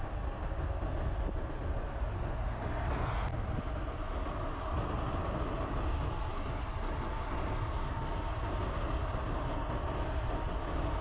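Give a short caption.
Steady wind rush buffeting the camera microphone on a fast bicycle descent, mixed with the hum of the tyres rolling on asphalt.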